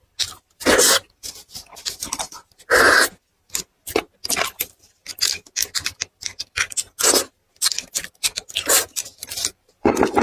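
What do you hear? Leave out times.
Close-miked eating of braised marrow bones: wet chewing, smacking and sucking as the marrow is drawn out of the bones. It comes in short spells with brief gaps between.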